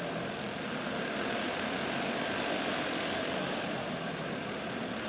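A pack of racing karts with single-cylinder four-stroke clone engines running together at race speed, heard as a steady drone.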